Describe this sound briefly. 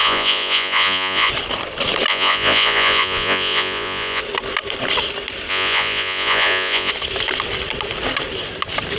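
Mountain bike rattling and clattering down a rough dirt singletrack: a dense run of sharp, irregular knocks from the bike jolting over the trail, over a steady rushing noise.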